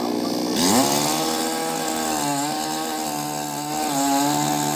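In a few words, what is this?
chainsaw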